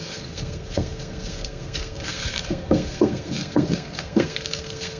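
Wooden rolling pin rolled over a block of butter wrapped in cling film on a stone countertop: plastic crinkling and soft knocks of the pin and hands, one about a second in and a quick run of them in the second half.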